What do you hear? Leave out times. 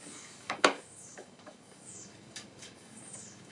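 Pneumatic brad nailer firing into plywood.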